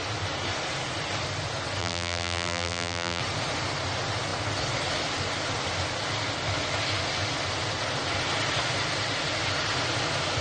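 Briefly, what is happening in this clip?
Food frying in a pan on a gas stove: a steady sizzle and hiss.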